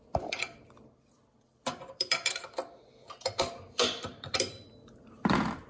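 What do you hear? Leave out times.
Wrench and steel fittings clinking and knocking while the pressure gauge is loosened from an air compressor's pressure switch manifold: scattered sharp taps and clicks.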